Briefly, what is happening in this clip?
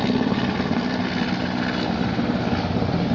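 An engine running steadily, loud against the room.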